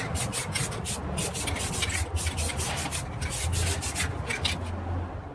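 Rust-Oleum aerosol spray paint can in use over the rifle: a quick, irregular run of short strokes, several a second, that cuts off suddenly just before the end.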